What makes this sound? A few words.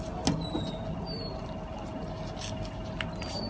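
ambience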